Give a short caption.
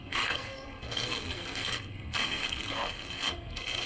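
Freshly caught small fish being handled on a wet concrete floor and put into a steel bowl of water: irregular wet slaps and rustles.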